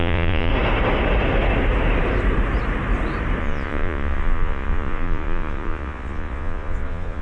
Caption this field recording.
little pond near river elbe, within the flooding zone, light rain, insects, cuckoos, a frog, wind in reed, a high speed train passes in the distance, (SD702, Audio Technica BP4025)